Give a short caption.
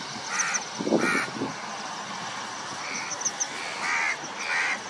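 Birds calling.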